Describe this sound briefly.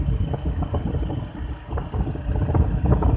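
Outdoor wind buffeting a phone's microphone.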